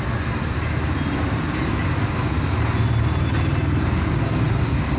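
A motor vehicle engine running with a low rumble, growing louder a little past the middle.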